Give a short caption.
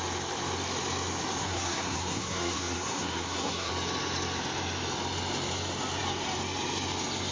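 Tractor-driven wheat thresher running steadily under load. The drum and fan make a continuous mechanical din over the tractor engine.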